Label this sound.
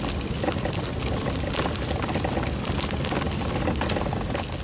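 footsteps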